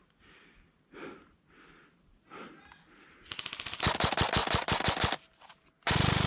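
Airsoft guns firing full-auto: a rapid rattling burst of about two seconds starting midway, then a louder, shorter burst of about half a second near the end.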